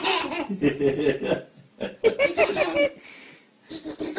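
A baby laughing in repeated short bursts, with an adult chuckling along.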